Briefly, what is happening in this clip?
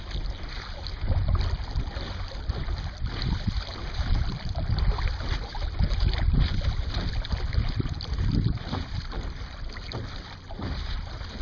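Small Sunfish sailboat under sail: water rushing and splashing along the hull, with wind gusting over the microphone in low rumbles that rise and fall.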